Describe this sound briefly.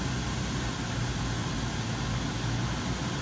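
Car engine and road noise heard from inside the cabin while driving: a steady hum.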